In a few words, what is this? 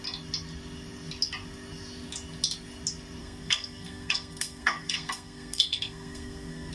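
hot oil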